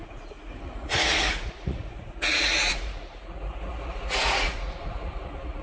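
Three short hisses of compressed air from a freight train's air brakes, each about half a second long, the middle one loudest, over a low rumble.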